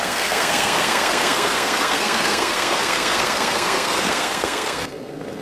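Mountain creek rushing over rocks in whitewater, a steady rush of water that drops suddenly to a softer flow near the end.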